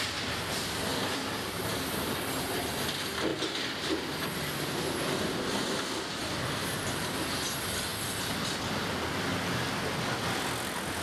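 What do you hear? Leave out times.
Cat demolition excavator with hydraulic crusher jaws working a pile of concrete and rebar: a steady machine drone under continuous crunching, grinding and metallic rattling of broken concrete and steel.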